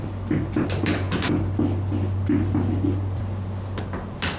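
Pen tapping and scraping on an interactive whiteboard as a word is handwritten: irregular short strokes over a steady low hum. The sound cuts out completely for a moment near the end.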